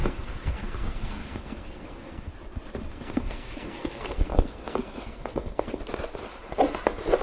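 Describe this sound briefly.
Large diamond painting canvas with its plastic cover film rustling and crackling irregularly as it is unrolled and smoothed flat by hand.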